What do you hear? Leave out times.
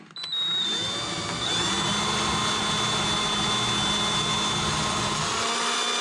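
Electric drill boring a pilot hole through the wooden board of an attic-stair frame.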